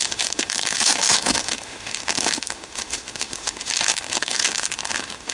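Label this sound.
card pack wrapper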